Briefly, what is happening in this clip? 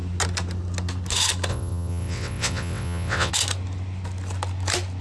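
Sharp metallic clicks and clacks of a pump-action shotgun being handled and loaded, shells pushed into its loading port, in irregular clusters of a few clicks each.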